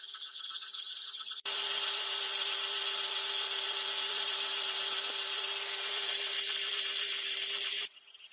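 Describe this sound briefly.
Metal lathe turning a steel paper-plate die while a carbide tool takes a facing cut across its face, to restore the square cutting edge.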